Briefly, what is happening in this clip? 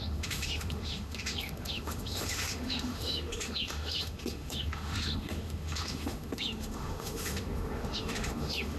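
Birds chirping in quick short notes, with an occasional cluck from chickens, over a low steady rumble and a few sharp clicks.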